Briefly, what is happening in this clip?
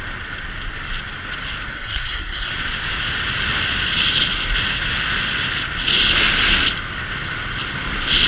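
Wind rushing over the microphone of a moving e-bike, with a steady high whine from a Bafang BBS02 750 W mid-drive motor running on pedal assist.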